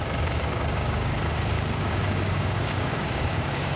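An off-road vehicle's engine running steadily at low speed while its tyres swish through floodwater on the road.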